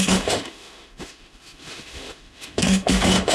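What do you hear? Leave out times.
Sewing machine stitching through layered cotton fabric and elastic in four runs, stopping and starting again between them.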